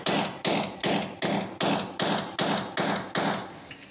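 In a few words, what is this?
hammer and chisel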